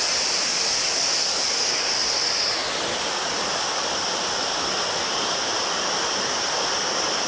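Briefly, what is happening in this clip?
Small forest waterfall splashing down a mossy rock face into a stream pool: a steady rushing of water.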